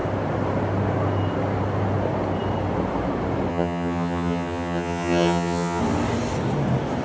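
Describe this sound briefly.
City road traffic.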